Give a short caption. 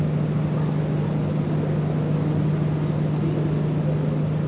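A steady low hum under an even rushing background noise.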